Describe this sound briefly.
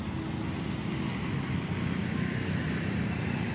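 A car driving on the road at a distance, its engine hum and tyre noise growing gradually louder.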